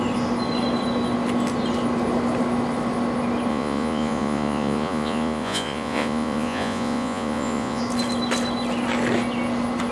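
A few faint metallic clicks and clinks of a safety strap's buckle being handled, over a steady low hum.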